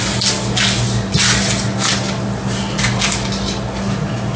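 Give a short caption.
A cat batting a small object across a hardwood floor: irregular light clicks and taps, coming in clusters.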